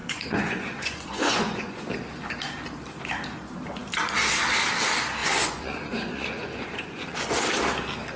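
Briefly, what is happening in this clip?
A person eating at a table: utensils knocking and scraping against bowls and dishes at irregular intervals, with biting and chewing between them.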